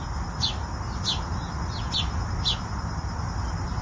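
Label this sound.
bird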